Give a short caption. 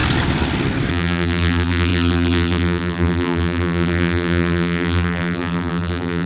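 Piston-engined propeller aircraft running steadily, an even low drone of engine tones.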